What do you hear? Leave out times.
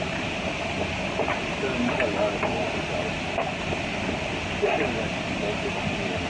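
Steady air noise inside an airliner cabin.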